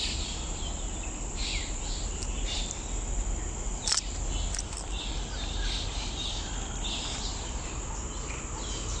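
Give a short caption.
Outdoor wildlife ambience: a steady high-pitched insect drone of crickets or cicadas, with many short bird chirps scattered throughout.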